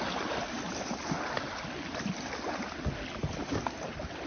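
Steady rushing and lapping of river water, with a few faint knocks in the second half.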